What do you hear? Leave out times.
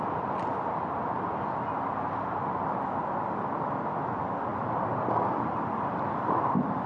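Steady outdoor background noise around a tennis court, with scattered faint clicks and a few short calls.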